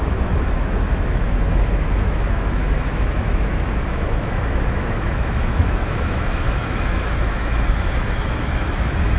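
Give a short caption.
City street traffic: cars and vans driving past at an intersection, a steady engine and tyre rumble.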